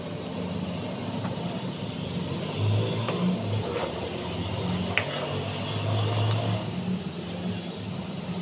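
Steel ladle stirring vermicelli in simmering milk in an aluminium pan, clinking lightly against the pan a few times, over a steady low hum.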